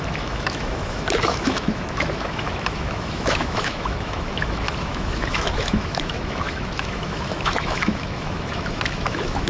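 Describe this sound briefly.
Sea kayak paddling on calm water.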